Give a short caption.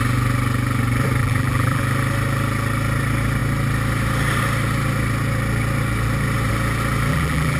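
ATV (quad bike) engine running steadily at cruising speed, heard close from the rider's seat.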